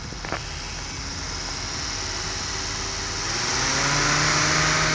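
Nissan Grand Livina's electric radiator cooling fan running behind the front grille. A rush of air grows steadily louder, and a motor hum climbs in pitch and then holds about three and a half seconds in as the fan speeds up.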